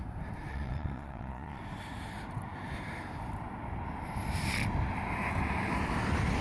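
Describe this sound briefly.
A vehicle rolling slowly along a gravel road shoulder, its engine and tyres making a continuous low rumble.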